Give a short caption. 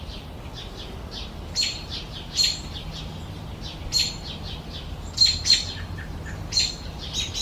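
Canaries chirping: many short, high calls repeated throughout.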